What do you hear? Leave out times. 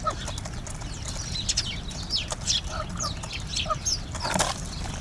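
Sparrows chirping repeatedly, many short quick calls throughout, with a few sharp taps of pheasants pecking seed from a wooden feeding tray.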